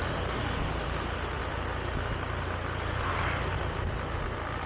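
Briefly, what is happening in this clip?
Honda Beat single-cylinder scooter engine running under way, heard from the rider's seat over a steady low rumble, its pitch rising and falling with the throttle.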